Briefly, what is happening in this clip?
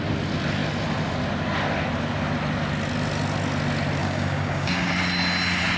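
Business-jet engines on a landing roll, a low steady rumble.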